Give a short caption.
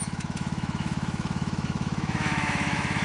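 Toro riding lawn tractor engine running steadily while towing a logging arch with a log dragging behind.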